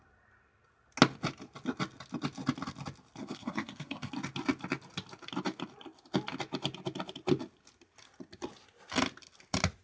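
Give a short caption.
A cardboard box wrapped in plastic film being handled and turned over, with scattered knocks and taps on the cardboard.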